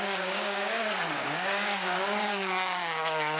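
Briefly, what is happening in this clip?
Ford Puma Rally1 rally car's 1.6-litre turbocharged four-cylinder engine driven hard through a run of corners. The pitch climbs through the gears and drops off on braking, over and over, with brief cuts in the sound between.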